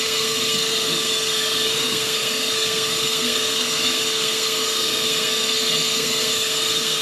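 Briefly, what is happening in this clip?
Drain-cleaning machine motor running steadily with a constant whine while its line works in a root-clogged clay sewer pipe.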